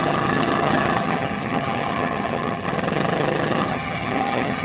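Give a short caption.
Go-kart engine running hard on a lap, heard from the kart's own seat.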